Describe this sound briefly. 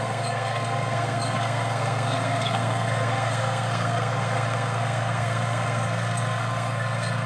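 International Harvester 966 tractor's diesel engine running steadily under load as it pulls a planter across the field.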